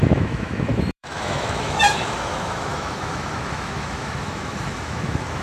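Wind buffeting the microphone from a moving car, then, after a brief dropout, steady road and tyre noise. A short horn toot sounds about two seconds in.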